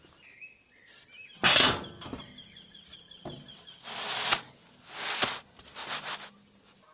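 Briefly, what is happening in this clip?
Clanks, knocks and scrapes from working a wood-fired bread oven: its metal doors and a wooden peel sliding flatbread dough onto the oven floor.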